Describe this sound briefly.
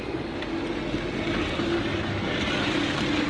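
Motor of a child's ride-on toy pickup truck running as it drives over asphalt, a steady hum over outdoor background noise.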